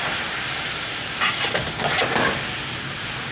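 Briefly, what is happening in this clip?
Soy-based sauce bubbling and sizzling steadily in a hot nonstick frying pan.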